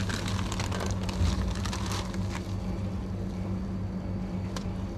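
Baking paper and disposable plastic gloves rustling and crinkling in short rustles as a tray of nachos is handled, mostly in the first half, with a single sharp click near the end. A steady low hum runs underneath.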